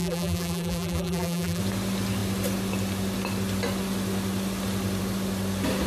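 An electric kitchen appliance switching on with an abrupt start and running with a steady low hum. There are a few faint ticks, then a couple of louder knocks near the end.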